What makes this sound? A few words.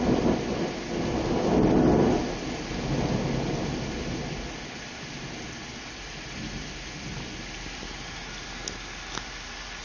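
thunderstorm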